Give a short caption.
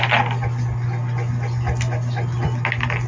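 Balatong bean pods being split open by hand and the seeds clicking onto a plastic tray.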